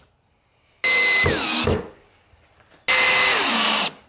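Cordless drill driving screws into wood: a short tail of one run, then two runs of about a second each, the motor's whine dropping in pitch as each screw pulls tight, with two sharp knocks during the first.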